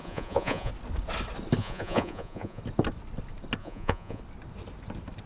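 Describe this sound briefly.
Irregular knocking, rubbing and clicking of hand and arm working under a motorhome's raised rooftop solar panel, reconnecting the solar cable connectors.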